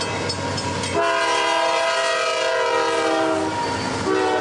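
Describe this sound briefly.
A railroad grade-crossing bell rings fast and steadily while an approaching freight locomotive's air horn sounds a series of chord blasts. The blasts grow longer and louder as the train nears.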